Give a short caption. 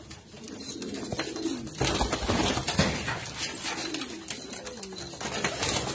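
Domestic fancy pigeons cooing over and over in a loft, several birds calling at once.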